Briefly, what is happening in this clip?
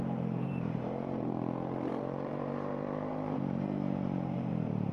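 A 150 cc motorcycle engine running under way.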